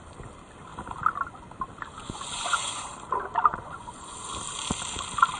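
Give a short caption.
Sea water sloshing and gurgling, heard with the camera underwater, with many scattered short clicks. A few louder swells of hiss come and go.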